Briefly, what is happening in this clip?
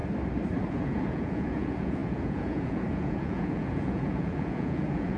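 MBTA Red Line subway car running at speed through a tunnel, heard from inside the car: a steady, loud rumble of wheels on rails and running gear.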